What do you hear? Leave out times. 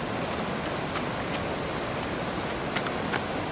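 Steady rush of water spilling over a small stone spillway into a canal.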